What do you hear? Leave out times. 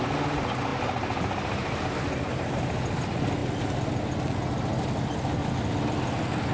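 Mini combine harvester running steadily in a rice field, its engine humming under the rattle of the cutting and threshing gear as it harvests.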